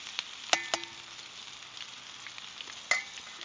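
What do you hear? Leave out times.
Onion bhajis deep-frying in a pot of hot oil over a campfire, with a steady sizzle.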